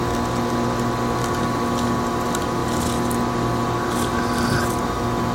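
A steady machine hum of several fixed pitches, with faint light rustles and ticks scattered through the middle.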